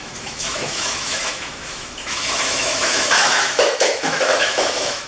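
Tap water running hard into a kitchen sink, swelling to a strong rush a little over two seconds in and easing off near the end.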